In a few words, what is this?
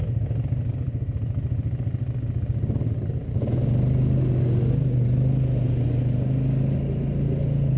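ATV engine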